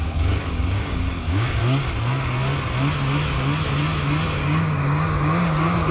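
Polaris SKS 850 snowmobile's two-stroke twin engine running under throttle in deep snow, its pitch rising about a second in and then holding steady.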